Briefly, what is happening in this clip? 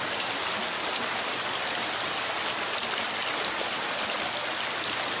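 Steady, quiet rain falling, an even hiss with the fine ticking of individual drops.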